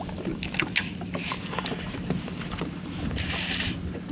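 Handling of a baitcasting rod and reel on a bass boat's deck: scattered light clicks, one sharp loud click about a second in, and a short hiss near the end, over a steady low hum.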